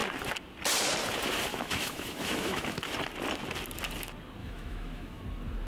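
Film gunfire effects: a loud shot about a second in, then a rapid crackle of sharp cracks. About four seconds in the cracks thin out and a low rumble sets in.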